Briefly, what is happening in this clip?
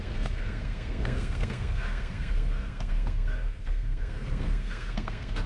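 Mountain bike riding over a dirt forest singletrack, heard from a camera on the bike or rider: a steady low rumble of wind buffeting the microphone, broken by frequent clicks and knocks as the bike rattles over bumps.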